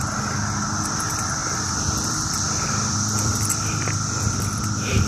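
Chorus of 17-year periodical cicadas (Brood X) droning steadily from the trees, a continuous whine at two pitches, one lower and one higher.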